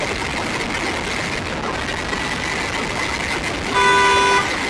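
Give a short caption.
Electric motor of an RC buggy whining steadily over a rushing noise as it drives along.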